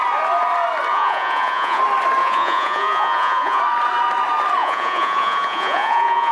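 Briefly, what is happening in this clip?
Audience cheering and applauding, with many long, high-pitched screams and whoops rising and falling over one another.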